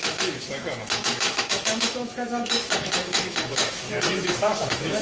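Forged M390 chef's knife chopping carrot on a plastic cutting board: quick, sharp knife strikes against the board, several a second, with a short break about two seconds in.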